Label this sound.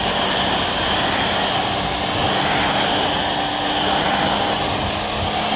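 water spray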